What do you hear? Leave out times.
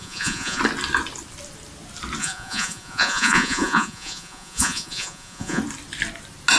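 Metal spoon stirring thick gram-flour batter with potato cubes in a glass bowl.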